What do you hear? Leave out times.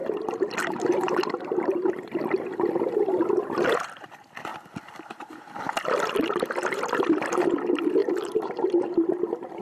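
Underwater water noise picked up by a submerged camera: a continuous rushing, gurgling wash over a steady low hum.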